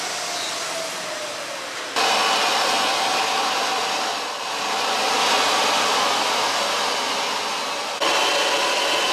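Steady rushing noise of kitchen equipment at a steamer station. It jumps abruptly louder about two seconds in and again near the end, with a short dip in between.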